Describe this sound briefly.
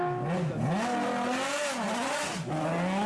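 Racing car engines at full throttle, several cars one after another. Each engine climbs in pitch through the revs and drops sharply at each upshift as it accelerates hard.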